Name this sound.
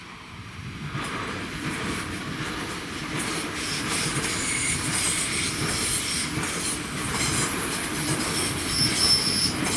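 train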